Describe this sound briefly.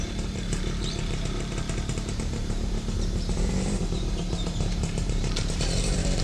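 General Electric diesel-electric locomotive's engine running under load as it hauls a passenger train up a grade, a steady low rumble that grows louder as the locomotive approaches.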